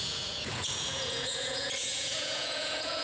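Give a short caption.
A basketball bouncing on an indoor court floor, a few sharp knocks that echo in a large sports hall.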